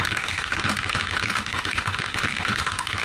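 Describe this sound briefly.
Typing on a computer keyboard.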